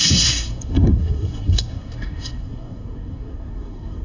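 Cap of a plastic bottle of carbonated soda twisted open, the gas hissing out briefly, followed by a few low bumps as the bottle is handled.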